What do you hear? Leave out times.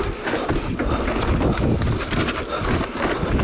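Enduro motorcycle being ridden off-road, its engine buried in heavy wind noise on the microphone.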